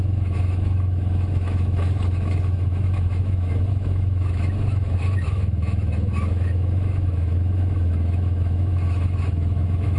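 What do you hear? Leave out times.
Side-by-side UTV engine running steadily under way, a loud, even low drone heard from inside the cab, with occasional short clicks and rattles from driving over the rocky trail.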